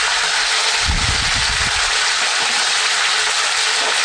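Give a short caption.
Raw pork pieces sizzling loudly in hot oil in a kazan, the steady hiss starting as the meat goes in, while a slotted spoon stirs them.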